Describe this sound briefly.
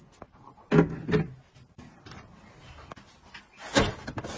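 Cardboard box being handled and opened, with scattered taps and rustles.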